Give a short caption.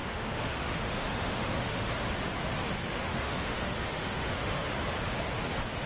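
Loud, steady rush of river water falling and running over rocks, with no change in level.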